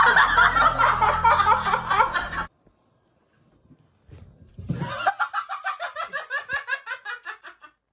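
Laughter: a loud burst over a low hum, then after a short pause a person laughing in quick, rhythmic pulses, about five a second, that fade out.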